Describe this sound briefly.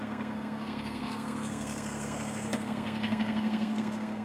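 Kubota BX23S compact tractor's three-cylinder diesel engine idling steadily.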